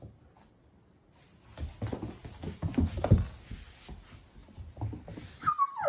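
A broom sweeping a hard floor while a German Shepherd puppy scuffles with it: scrapes, knocks and thumps of bristles, handle and paws, busiest and loudest about two to three seconds in. Near the end, a high whine from the puppy.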